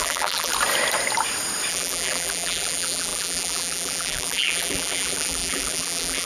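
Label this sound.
water splash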